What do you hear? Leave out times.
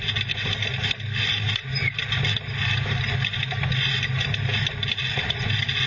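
Off-road race truck driving fast over rough desert dirt: the engine runs steadily under load, with continuous rattling and scraping from the chassis and tyres.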